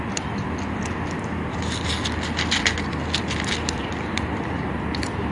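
A cat eating dry kibble: a run of small, irregular crunches and clicks, thicker about one and a half to two and a half seconds in and again near the end, over a steady low background hum.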